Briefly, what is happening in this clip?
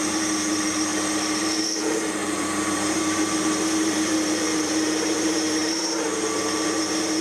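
Small benchtop metal lathe running steadily, its chuck spinning as the cutting tool turns a metal shaft: an even motor-and-gear hum with a high whine.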